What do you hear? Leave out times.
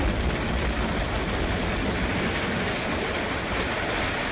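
Industrial waste shredder running under load, its rotors tearing and crushing a caged plastic IBC tote and mixed plastic rubbish: continuous heavy grinding and crunching.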